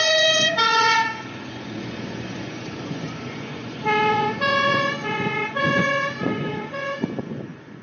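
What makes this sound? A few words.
siren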